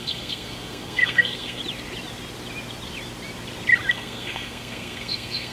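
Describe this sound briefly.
Birds calling: a busy chorus of high chirps and trills.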